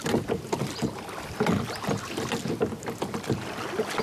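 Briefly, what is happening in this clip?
A small wooden rowing boat being rowed, its wooden oars knocking and clunking in the rowlocks with each stroke.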